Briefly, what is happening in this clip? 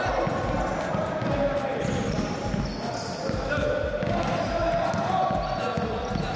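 Basketballs bouncing on a gym floor during dribbling drills, a run of irregular thuds, with players' and coaches' voices going on throughout.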